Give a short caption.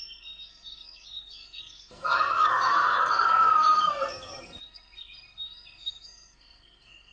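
Small birds chirp steadily throughout.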